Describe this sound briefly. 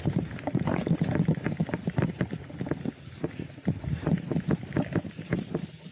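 Bicycle rattling and bumping over a rough dirt trail.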